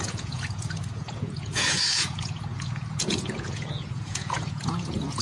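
Water dripping and splashing off a fishing net as it is hauled up hand over hand out of the lake, with one louder splash about one and a half seconds in, over a low steady hum.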